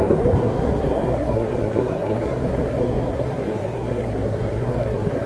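Motorcycle engine running steadily at low road speed under a low rushing rumble, as the bike slows.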